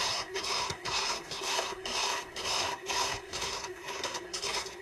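Hand thread chaser cutting a male thread on a wooden handle spinning slowly on the lathe: evenly repeated scraping strokes, about three a second, over the steady hum of the lathe.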